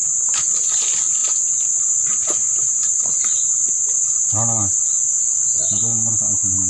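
Insects droning in a steady, high, even tone. Faint distant voices come in briefly about four and a half and five and a half seconds in.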